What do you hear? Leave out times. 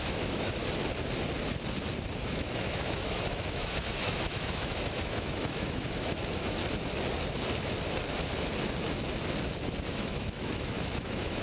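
Steady rush of airflow over a hang glider in flight, heard as loud, low wind buffeting on the microphone.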